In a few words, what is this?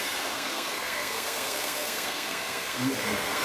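hair dryer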